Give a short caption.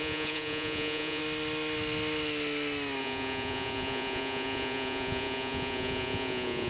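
Kohler KT17 flat-twin engine running steadily.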